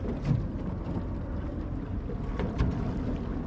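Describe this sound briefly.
Wind buffeting the microphone over water lapping against a small aluminium boat's hull.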